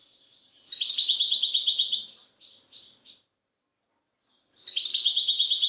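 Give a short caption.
European goldfinch singing.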